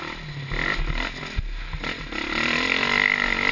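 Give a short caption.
Dirt bike engine revving up and down as it climbs a rough, muddy trail, with the bike clattering over the ground.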